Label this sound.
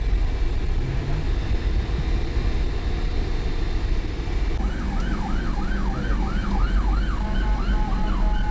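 siren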